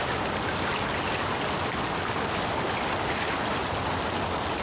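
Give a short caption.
Steady patter of light rain, with the odd sharper drop standing out now and then.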